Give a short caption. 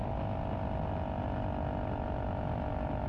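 Trailmaster MB200X minibike's Tillotson 225 cc single-cylinder four-stroke engine running at a steady cruise.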